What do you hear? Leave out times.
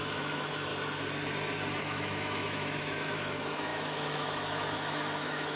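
A few light clicks and taps.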